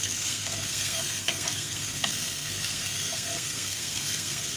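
Sliced onions sizzling steadily in hot oil in a nonstick pan while a wooden spatula stirs them, with a few faint clicks.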